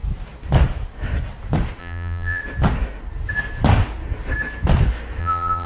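Thumps of feet landing on the floor, about one a second, during alternating (jumping) lunges. Over them an interval timer gives three short beeps a second apart and then one longer beep, counting down to the end of the work interval.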